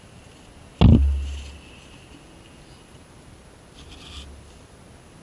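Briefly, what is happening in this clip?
Hand tools working the coolant drain screw on a BMW M54 engine block.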